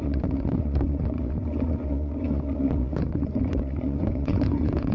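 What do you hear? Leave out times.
Mountain bike ridden fast down a forest singletrack: a steady rumble of tyres and wind on the microphone, with sharp knocks and rattles from the bike over roots and bumps.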